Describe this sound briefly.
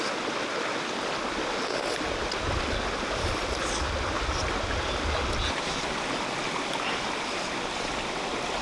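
Shallow stream running over rocks: a steady, even rush of water, with brief low rumbles now and then.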